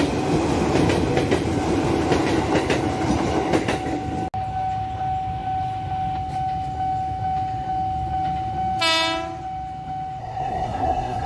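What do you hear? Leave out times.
Electric commuter trains passing over a level crossing, wheels clacking on the rails.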